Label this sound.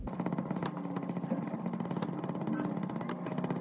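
eraser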